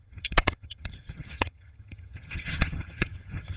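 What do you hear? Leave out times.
Hoofbeats of a horse moving at speed over a gravel and sand track, heard from the saddle as irregular thuds and clicks.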